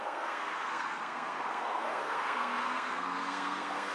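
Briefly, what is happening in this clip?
Honda N360's small air-cooled two-cylinder engine revving up and easing off again and again as the car is driven hard around a gymkhana cone course, its pitch stepping up and down.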